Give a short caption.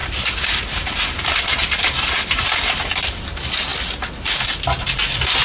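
Hands folding and pressing glue-soaked paper on a cutting mat.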